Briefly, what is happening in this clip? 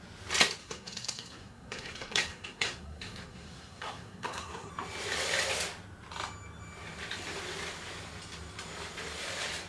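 Irregular sharp clicks and clatter of small hard objects.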